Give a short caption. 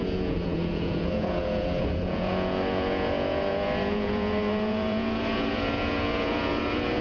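Racing car engine heard from inside the cockpit under hard acceleration, rising in pitch through the gears.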